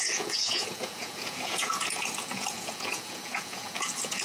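Close-miked wet, sticky eating sounds of sauce-coated charcoal-grilled chicken: a louder burst as a piece goes into the mouth at the start, then scattered smacks of chewing.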